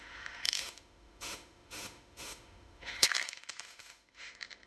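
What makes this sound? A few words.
spray can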